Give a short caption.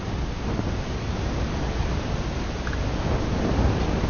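Steady, even hiss of background noise that slowly grows a little louder, with no distinct sound events.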